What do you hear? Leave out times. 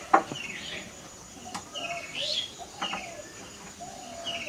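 Chickens clucking with small birds chirping and trilling, and a few sharp knocks.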